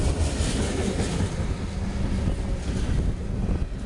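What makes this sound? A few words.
freight train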